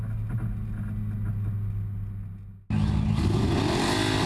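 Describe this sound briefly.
Car engines revving hard up and down with high tyre squeal and skidding as a car does a smoky burnout.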